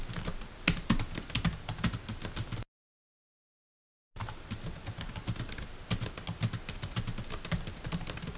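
Rapid keyboard typing, a quick stream of key clicks. It stops dead for about a second and a half after roughly three seconds, resumes, and cuts off just before the end.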